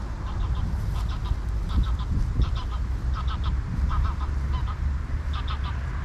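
Waterbirds calling at a lake, short calls in quick groups of two to four notes repeated again and again, over a steady low rumble of distant road traffic.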